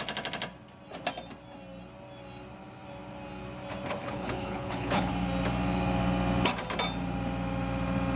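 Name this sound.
excavator engine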